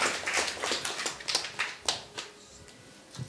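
Audience applauding, the clapping thinning out and dying away about two and a half seconds in.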